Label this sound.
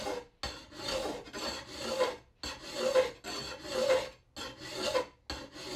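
blade filing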